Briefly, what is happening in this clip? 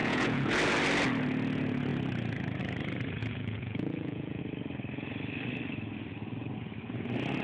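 Quad bike (ATV) engine revving as it rides, its note repeatedly rising and falling as it accelerates and slows.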